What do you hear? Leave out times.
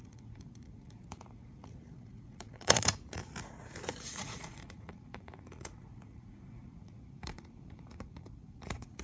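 Glossy paper collector's leaflet being handled.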